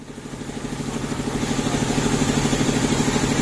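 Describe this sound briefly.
Band sawmill running with its blade cutting lengthwise through a large log: a steady, loud mechanical drone.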